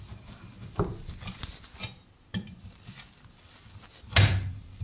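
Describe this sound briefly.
Heavy, rusty cast-iron pulley handled on a wooden tabletop: scattered knocks, thunks and metallic clinks as it is picked up, turned and set down.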